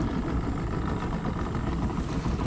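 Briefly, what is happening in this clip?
Small boat's outboard motor running under way.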